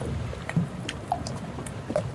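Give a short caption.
Harbour ambience: a low rumble with water lapping and dripping, and scattered sharp knocks and clicks at irregular moments.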